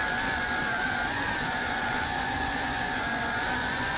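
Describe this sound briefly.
FPV quadcopter's brushless motors and propellers whining steadily, the pitch wavering up and down as the throttle changes.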